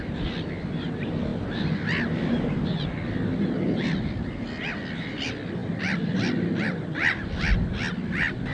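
Waterbirds calling repeatedly off camera, scattered at first and then a quicker, louder run of harsh calls near the end, over a steady low rumble. A single low thump sounds among the last calls.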